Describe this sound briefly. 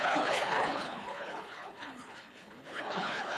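Studio audience laughing in two swells.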